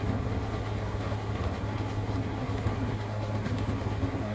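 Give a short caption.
Caterpillar C13 ACERT diesel engine of an MCI D4500CL coach idling steadily, heard from inside the bus.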